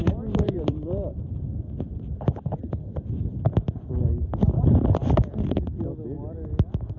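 People talking, with frequent sharp clicks and knocks and a steady low rumble underneath.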